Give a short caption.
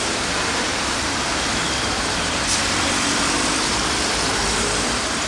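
Steady rumble of a heavy vehicle's engine running, with the hiss of a fire hose jet splashing onto the ground.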